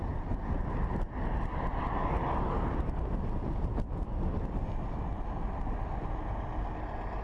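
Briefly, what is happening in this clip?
Wind rumbling on the chest-mounted action camera's microphone as the bicycle rolls along.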